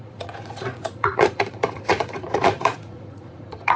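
Hard plastic clicks and clacks as a food processor's lid is unlocked and lifted off and a spatula works in its plastic bowl. There are about a dozen sharp knocks from about half a second to three seconds in, then two more near the end.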